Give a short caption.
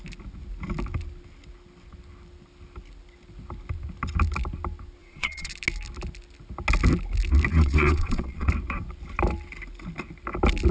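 Sit-on-top fishing kayak on open sea.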